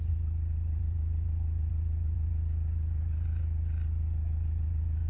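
Narrowboat engine running steadily at a low, even pitch.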